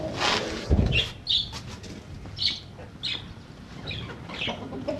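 Short, high bird chirps repeating every half second to a second. A rustle and a low thump come about a second in.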